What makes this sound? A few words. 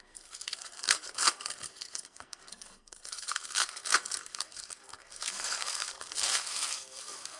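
card pack wrapper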